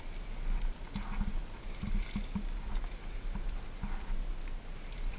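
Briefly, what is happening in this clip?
Irregular soft thumps and scuffs of a climber moving on a granite slab, hands and rock shoes on the rock, picked up by a head-mounted camera over a steady low rumble.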